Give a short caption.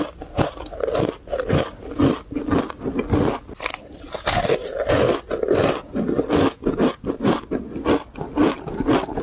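Chunks of powder-coated ice being bitten and crunched between the teeth.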